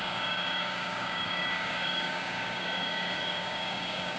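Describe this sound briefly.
Jet aircraft engines running at idle.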